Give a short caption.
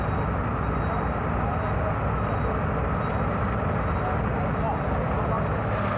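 Steady drone of idling emergency vehicles, with faint voices in the background.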